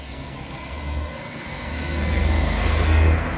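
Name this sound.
cat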